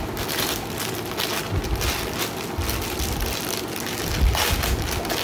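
A plastic packet being torn open and handled, crinkling throughout, with sharp rips just after the start and again, loudest, between four and four and a half seconds in.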